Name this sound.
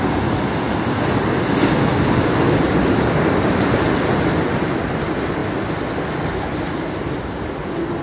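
sea waves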